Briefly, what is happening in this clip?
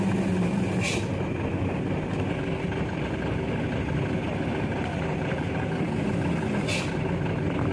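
Heavy truck's diesel engine running as it pulls away, with four short, sharp air hisses spread through, typical of air brakes releasing.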